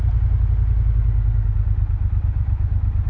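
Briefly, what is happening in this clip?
Motorcycle engine running steadily at a constant road speed, a continuous low drone without revving.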